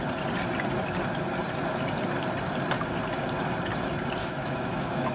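Hot frying oil in a turkey fryer pot bubbling and sizzling steadily, with oil dripping back in from the fried turkey hanging over it.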